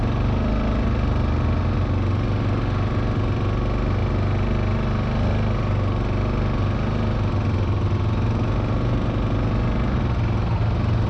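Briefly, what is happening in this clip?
A dual-sport motorcycle engine running steadily at idle.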